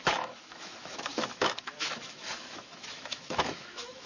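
A congregation stirring in a church between the sermon and a hymn: scattered sharp knocks and thuds with rustling. The clearest knocks come about a third of a second in, around a second and a half, and near the end.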